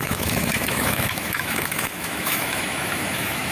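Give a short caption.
A trapped dove beats its wings hard against dry straw and the trap as it struggles.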